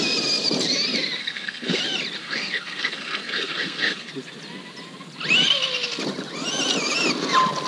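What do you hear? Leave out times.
Brushless electric motor of a large RC monster truck whining high under throttle.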